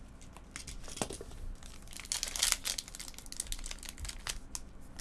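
Foil trading-card pack being torn open by hand, its wrapper crinkling and crackling, with a denser run of crackle about two seconds in.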